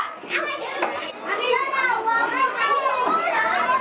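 A group of young children talking and calling out at once while they play, several high voices overlapping.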